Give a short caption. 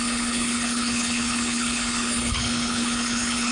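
Hot air rework station blowing on a circuit board to desolder a surface-mount part.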